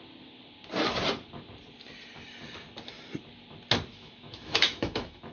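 Compaq LTE Elite laptop being undocked and lifted off its Compaq SmartStation docking station. First comes a short scraping rush of plastic, then several sharp plastic clicks and knocks as the latch lets go and the casing is handled.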